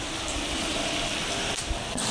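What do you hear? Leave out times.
Baby potatoes shallow-frying in oil in a nonstick pan: a steady sizzle with scattered sharp clicks and pops.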